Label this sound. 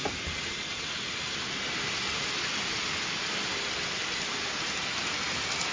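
model train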